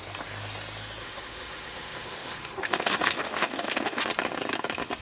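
Caustic soda solution reacting with an aluminium seat post inside a steel bike frame's seat tube: a hiss, then a dense, irregular fizzing crackle from about two and a half seconds in, as the aluminium dissolves and gives off hydrogen bubbles. A low hum under the hiss fades out just before the crackling starts.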